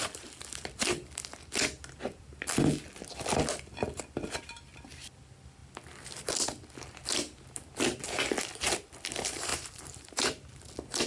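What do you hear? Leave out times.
Slime mixed with foam beads and sequins being squished, stretched and folded by hand: a string of sharp pops, crackles and squelches.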